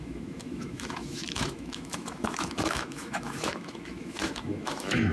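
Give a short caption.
Crinkling and clicking of clear plastic coin-holder sleeves being handled, mixed with the rubbing and knocks of handling noise, in scattered short rustles and ticks.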